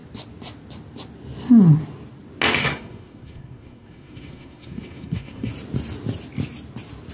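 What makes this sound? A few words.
nail file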